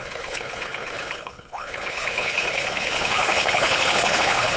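Handheld electric mixer whipping heavy cream in a glass bowl, its motor whining steadily. It spins up at the start, cuts out briefly about one and a half seconds in, then spins up again and grows louder toward the end.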